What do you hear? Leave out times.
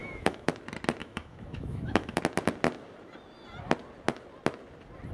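Fireworks display: many sharp bangs and crackles of bursting shells, often in quick runs.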